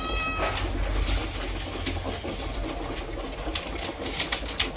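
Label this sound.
animal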